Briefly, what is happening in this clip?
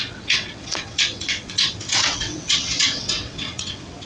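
Small plastic clicks and scrapes from a selfie-stick tripod's phone holder being handled and its threaded clamp turned.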